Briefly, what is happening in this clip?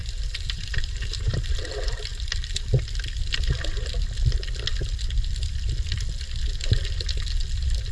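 Underwater ambience picked up by a camera held below the surface.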